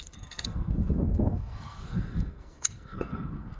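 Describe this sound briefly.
Climbing gear clinking and rope rustling as a lead climber moves up sandstone and clips the rope into a quickdraw, with scattered sharp clicks of carabiners and hardware. Low rumbling surges of wind on the microphone come and go throughout.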